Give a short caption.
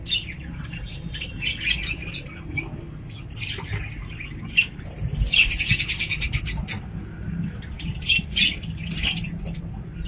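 A flock of budgerigars chirping and chattering, with many short high chirps.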